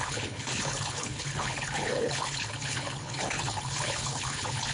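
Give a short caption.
Kitchen tap running into a stainless steel sink while dishes are washed by hand: a steady stream of water with scattered clinks and knocks of cups, spoons and a pan.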